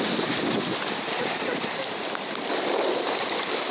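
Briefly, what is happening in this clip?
Steady rush of shallow surf washing over wet sand, with wind on the microphone and small splashes as a toddler wades through ankle-deep water.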